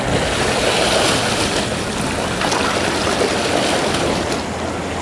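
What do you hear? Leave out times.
Sea water washing and sloshing against the rocks at the water's edge, a steady rushing noise with no distinct strokes.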